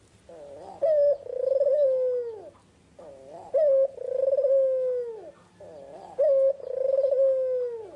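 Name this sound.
dove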